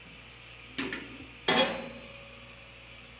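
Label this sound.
burner cap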